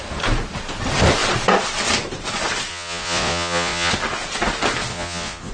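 A backpack being handled and packed: rustling and small knocks, with two sharp knocks close together about a second in.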